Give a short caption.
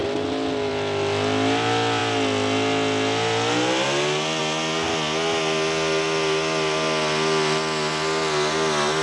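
Pro Stock 4x4 pickup's big-block V8, carbureted on a single four-barrel, at full throttle pulling a weight-transfer sled.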